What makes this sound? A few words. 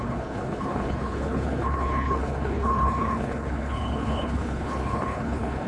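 backup alarm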